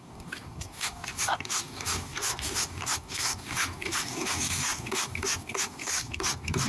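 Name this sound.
spray bottle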